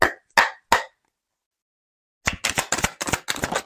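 Tarot cards being handled and shuffled by hand: four sharp card taps in the first second, then after a pause a quick run of about a dozen slaps and clicks.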